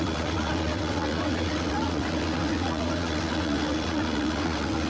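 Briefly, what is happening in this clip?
Fire truck engine running steadily to drive its water pump while a hose sprays, a constant low drone, with the voices of a crowd of onlookers.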